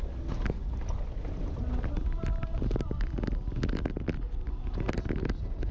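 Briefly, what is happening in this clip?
A vehicle driving over a rough, rocky unpaved road: a steady low rumble with frequent knocks and rattles as the body jolts over stones.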